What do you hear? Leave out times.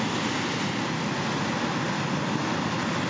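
Rough sea surf: a continuous, steady rushing of breaking waves.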